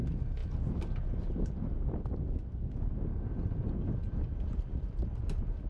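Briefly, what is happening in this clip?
Steady wind buffeting the microphone aboard a small fishing boat at sea, with scattered sharp clicks and knocks as cod and jigging gear are handled on deck.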